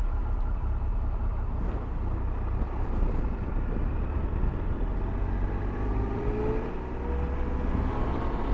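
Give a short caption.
Motorcycle engine running under way, its pitch climbing repeatedly as it accelerates and dropping back between, over a heavy low rumble of wind on the microphone.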